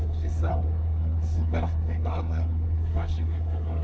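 Steady low drone of a 1970 Porsche 911T's air-cooled 2.2-litre flat-six, heard from inside the cabin, running gently while the engine is not yet warmed up. A man's voice talks over it at times.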